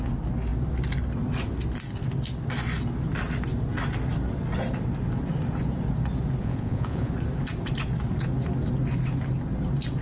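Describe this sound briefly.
Close-up chewing and biting of spicy braised chicken feet: many short, wet clicks and crunches of the mouth working on skin and bone. A steady low hum runs underneath.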